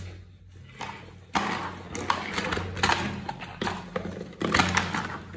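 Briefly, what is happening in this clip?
Hard plastic sand toys clicking, tapping and knocking against each other and the wooden tabletop as they are handled and fitted together: an irregular patter of light taps with a few sharper clicks.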